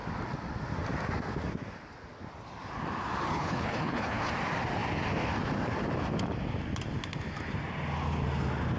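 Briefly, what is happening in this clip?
Outdoor rushing noise of passing road traffic and wind on a phone microphone.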